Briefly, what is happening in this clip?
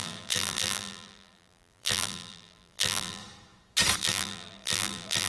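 Typewriter keys clacking in uneven runs of strokes with brief pauses between them, each strike ringing briefly.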